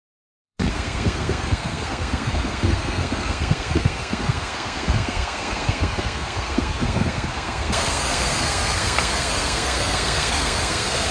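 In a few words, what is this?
wind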